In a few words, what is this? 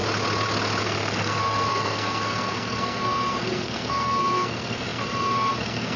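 box truck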